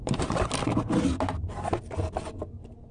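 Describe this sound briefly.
Cardboard packaging being handled close to the phone: irregular scrapes and knocks, with a few louder knocks.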